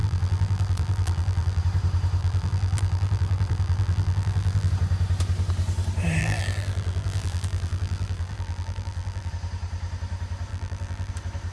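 Side-by-side utility vehicle's engine running with a steady, fast low pulsing that eases slightly about seven seconds in. A brief rising sound is heard about six seconds in.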